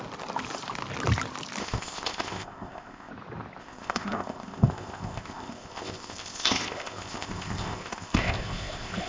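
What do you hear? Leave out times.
Canoe being paddled: paddle strokes dipping and splashing, with water dripping off the blades and washing along the hull.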